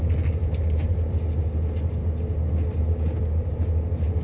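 Steady low drone of a vehicle's engine and road noise, heard from inside the cab while driving at a constant pace.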